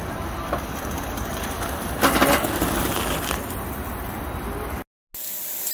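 Rumble of a small plastic skateboard's light-up wheels rolling over paving, louder for about a second at the midpoint. After a brief dropout, the steady hiss of a vacuum cleaner near the end.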